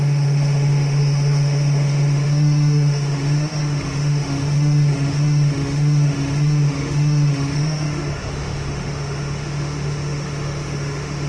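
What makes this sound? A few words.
crane engine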